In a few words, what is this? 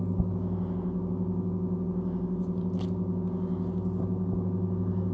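hum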